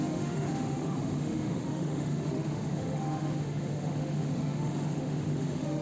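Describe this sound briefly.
Supermarket ambience.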